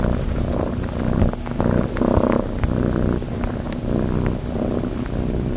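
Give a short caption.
Tabby kitten purring steadily right against the microphone as it nuzzles into a shirt, seeking to nurse, with scattered small clicks and rustles.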